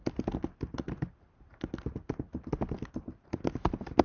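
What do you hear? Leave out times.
Typing on a computer keyboard: quick runs of key clicks in three spells with short pauses between, as terminal commands are entered.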